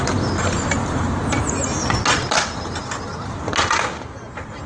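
Stunt scooter decks and wheels clacking on concrete: two quick pairs of sharp knocks, about two and a half and four seconds in, over a steady low rumble.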